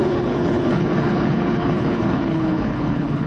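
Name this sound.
miter saw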